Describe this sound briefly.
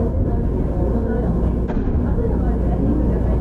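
JR Shikoku 7000 series electric train, an unrefurbished car with Hitachi GTO-VVVF drive, running along the line, heard from on board: a steady, loud rumble of wheels and running gear on the rails that keeps an even level throughout.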